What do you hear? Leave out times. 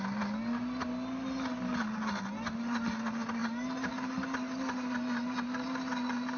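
Pampered Chef Deluxe blender motor running continuously, grinding roasted hazelnuts and coconut oil into a nut butter.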